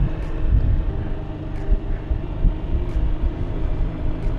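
Yamaha MT-07 parallel-twin engine running steadily while riding, with wind noise on the microphone.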